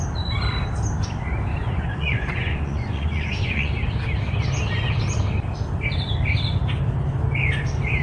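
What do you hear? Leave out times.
Several small songbirds chirping and calling in quick, overlapping notes, over a steady low rumble.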